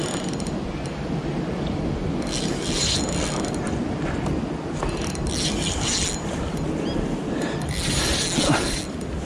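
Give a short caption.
Light spinning reel working under the load of a hooked mulloway on 8 lb line: rapid, continuous mechanical clicking and whirring from the reel as line is wound in and pulled against the drag.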